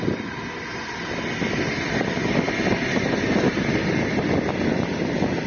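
Diesel-hauled passenger train passing close by: the locomotive goes past, then a long line of stainless-steel carriages rolls by on the rails with a steady, loud rumble.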